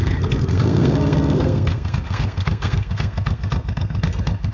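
Custom chopper built on a Suzuki GSX750S, its inline-four engine running through a fishtail exhaust. The pitch rises and falls once as the throttle is worked, then about two seconds in it drops to a low, steady pulsing run at low revs.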